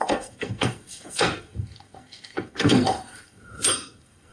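A steel wrench clinking and knocking against a hydraulic fitting and the tractor frame as it is repositioned in a cramped space. It is turning the fitting of a rear-cylinder lockout valve into position. About eight short, irregular clinks, the sharpest a little under four seconds in.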